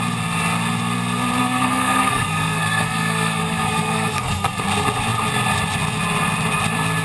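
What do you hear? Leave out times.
Classic Mini race car's A-series four-cylinder engine heard from inside the cockpit, revving hard and climbing in pitch.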